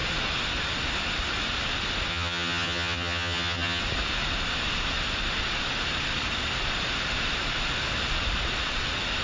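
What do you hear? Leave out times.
Steady rushing of a mountain stream in the gorge below.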